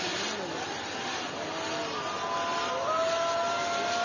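Firework frame (kambam) burning: fountains of sparks give a loud, continuous hissing rush. From about halfway through, several shrill steady whistling tones sound over it.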